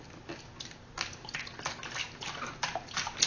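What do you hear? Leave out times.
Corgi puppy playing in her water bowl with her muzzle.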